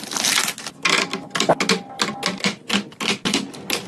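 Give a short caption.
Hard plastic food-storage containers and their parts clicking, tapping and rattling on a countertop in quick runs of light clicks, with blueberries tipped from a plastic colander into a perforated plastic produce keeper.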